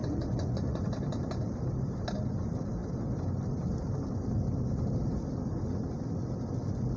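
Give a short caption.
Road noise inside a Honda car driving on an unpaved dirt road: a steady, loud rumble of tyres and suspension on the rough surface.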